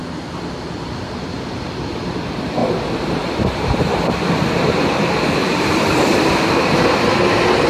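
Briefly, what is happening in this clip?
Tokyo Metro 16000 series subway train pulling out of an underground station.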